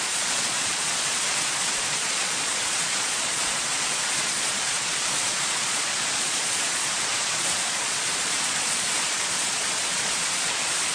Waterfall/Cascade sounds
This is the sound of a 8 meter waterfall, cascade that is that big but with a high flow of water.
creek, field-recording, nature, stream